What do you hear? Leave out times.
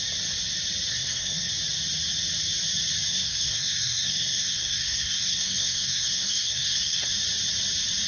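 Steady high-pitched insect drone from the surrounding forest.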